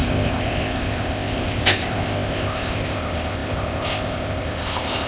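A steady engine hum runs under a thin stream of water pouring into a metal pot fitted with a perforated steamer plate. One sharp click comes about two seconds in.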